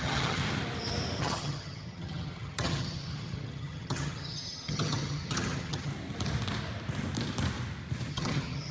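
Basketballs bouncing on a hard gym floor, irregular thuds that echo in the large hall, with short high squeaks of sneakers on the court now and then.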